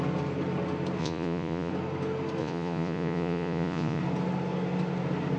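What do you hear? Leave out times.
New Holland 6090 tractor's diesel engine running steadily at about 1500 rpm under ploughing load, heard from inside the cab.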